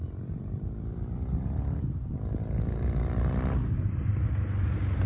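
A motor vehicle's engine, a low rumble growing steadily louder as it draws nearer, with a pitched engine note heard from about a second in until about four seconds in.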